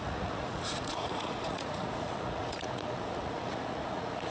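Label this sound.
hand handling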